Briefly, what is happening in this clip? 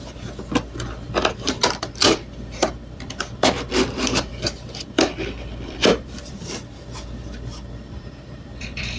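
Hands handling unboxing packaging and papers: a run of irregular clicks and light taps.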